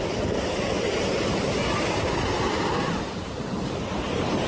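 Sea waves washing onto a sandy beach, a steady surf noise that swells to a peak about halfway through and eases a little after, with some wind on the microphone.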